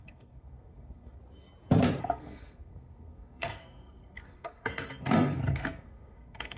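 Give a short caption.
Steel bolts, nuts and a wrench clinking and knocking against metal parts as the bolts are fitted by hand. There are a handful of sharp metallic knocks.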